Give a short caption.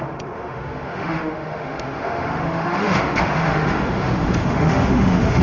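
Rally cars driven flat out on a gravel stage, one after another: engines revving up and down through gear changes, with gravel spraying from the tyres.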